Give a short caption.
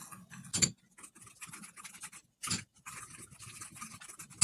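Plastic spoon stirring a slime mixture in a glass bowl, scraping against the glass in repeated spells with short pauses between them. The mixture is thickening into slime as it is stirred.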